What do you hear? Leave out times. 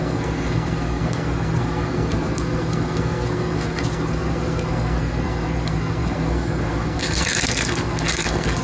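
Microwave oven running with a steady hum while it heats pot roast.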